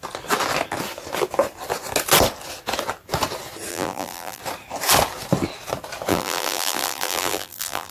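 A Twinkie's plastic wrapper being crinkled and torn open by hand, with two sharper crackles about two and a half and five seconds in.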